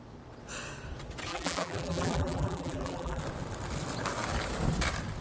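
Skateboard clacking on asphalt, a sharp clack about two seconds in and a fainter one near five seconds, over a steady rushing noise that grows louder from about two seconds in.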